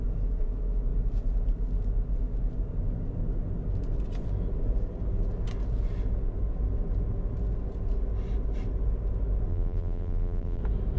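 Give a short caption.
Car driving along at a steady pace: a steady low rumble of driving noise picked up by a camera mounted on its hood, with a few faint clicks.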